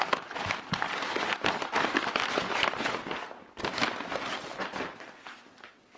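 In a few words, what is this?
paper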